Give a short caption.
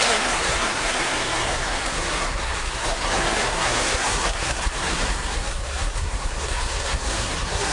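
Wind noise on the microphone over the steady hiss of ocean surf.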